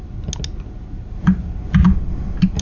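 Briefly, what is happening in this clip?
Computer keyboard keys being pressed in an irregular, unhurried series of clicks, a few of them heavier thumps.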